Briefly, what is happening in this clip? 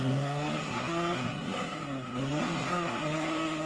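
A small four-wheel-drive off-roader's engine revving up and down again and again as it drives through a muddy stream. The sound breaks off abruptly a few times.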